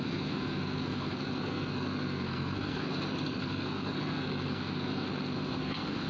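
JCB backhoe loader's diesel engine running steadily while the backhoe arm digs, its note shifting slightly about two seconds in, with a light click near the end.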